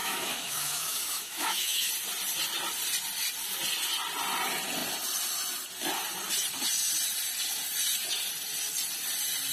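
Water jet from a brass garden-hose nozzle hissing as it sprays onto a scooter, with a couple of brief knocks.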